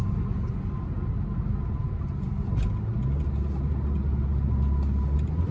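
Dodge Charger SRT's V8 exhaust droning steadily at highway speed, heard from inside the cabin over road noise. A deeper low rumble swells from about two and a half seconds in and eases off near the end.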